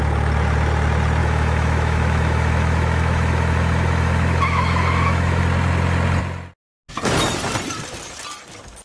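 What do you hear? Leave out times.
Truck engine noise, in several pieces.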